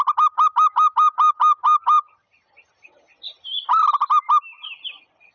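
Zebra dove call: a fast run of about fourteen short hooked notes, roughly six a second, then a shorter run of the same notes about three and a half seconds in. Fainter high chirps from other birds come between and after the runs.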